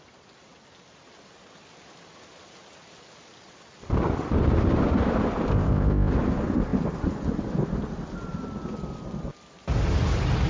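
Rain hiss that slowly swells. About four seconds in, a loud rolling thunderclap starts suddenly and dies away. After a short gap, a burst of harsh rain noise cuts in and stops abruptly.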